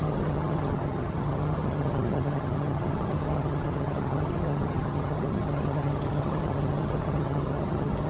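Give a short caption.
Steady cabin noise inside an Embraer E195 airliner in flight: an even low rumble with a hiss above it.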